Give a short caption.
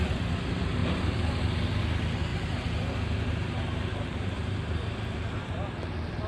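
BMW police motorcycles running at low speed as a line of escort bikes passes, with crowd chatter behind.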